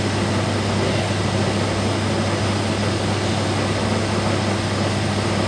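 Steady hum and fan-like hiss of running gas-analyzer equipment, with a constant low drone that does not change, and a faint tick near the end.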